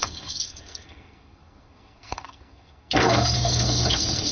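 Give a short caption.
Metal lathe running and driving a tap into a brass fitting of a carburetor, with the scraping noise of the tap cutting threads.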